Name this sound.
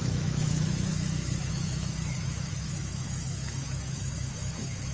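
insects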